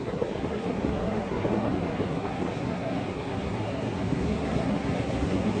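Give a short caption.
Surf breaking on a steep cobble beach, the waves rushing up and the backwash dragging and rattling the rounded stones, with wind on the microphone. The sound swells and ebbs.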